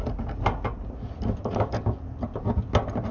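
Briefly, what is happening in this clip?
Wrench working the threaded quick-connect fittings of a mini-split line set onto the outdoor unit: irregular metallic clicks and knocks as the fittings are tightened.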